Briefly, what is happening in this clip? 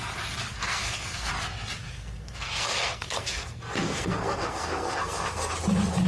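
Green scouring sponge scrubbing a foamy bathroom sink: quick, rhythmic rubbing and scratching strokes.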